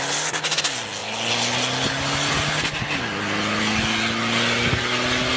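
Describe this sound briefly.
Tuned turbodiesel (TDI) cars accelerating hard through the gears, engine revs climbing and falling back at each shift, over several passes. A high steady squeal or whistle rides over the engine at times.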